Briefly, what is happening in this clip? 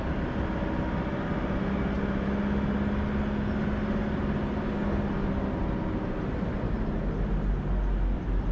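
A road vehicle driving, with a steady low rumble of engine and road noise.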